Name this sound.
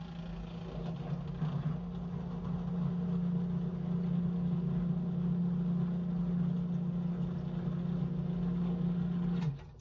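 sump pump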